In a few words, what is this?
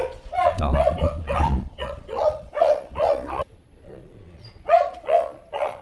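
dog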